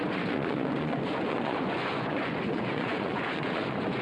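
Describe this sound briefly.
Film soundtrack of a hurricane: a loud, steady rush of storm wind mixed with crashing surf.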